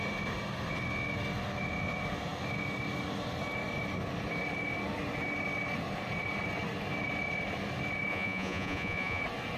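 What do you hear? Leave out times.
Warning alarm of Ascom RTG 40+40 mobile boat hoists beeping in one high tone at a steady pace while the machines drive, over the steady running of their engines.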